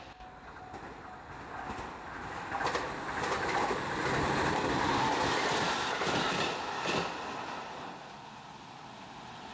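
JR 701 series electric train passing close by, wheels clacking over the rail joints. It grows louder, is loudest a little past the middle with several sharp clacks, then fades as it moves away.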